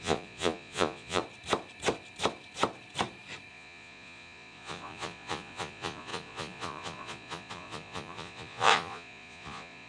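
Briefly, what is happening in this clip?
Kitchen knife shredding rolled daikon radish into fine strands for sashimi garnish (tsuma).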